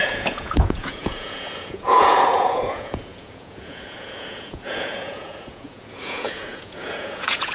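Paddling a small boat: a sharp knock of the paddle on the hull about half a second in and another cluster of knocks near the end, with softer swishes of water in between.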